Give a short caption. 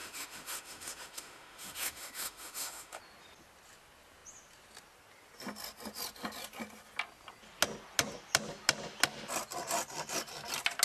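Folding hand saw cutting wood in several runs of quick back-and-forth strokes, with short pauses between runs.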